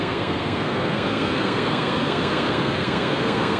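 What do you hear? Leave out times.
Steady, loud rush of white-water rapids in the river gorge below the falls, heard from high above.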